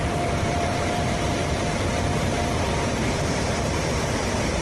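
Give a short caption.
Waterfall plunging into a pool: a steady, unbroken rush of falling water.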